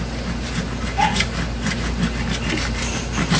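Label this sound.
handsaw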